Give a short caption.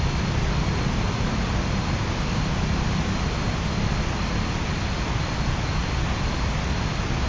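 Steady hiss and hum of a city at night.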